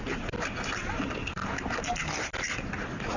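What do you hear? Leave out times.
Close-miked eating sounds: wet chewing and smacking of a mouthful of rice and salad eaten by hand, with many quick, irregular mouth clicks and small crunches.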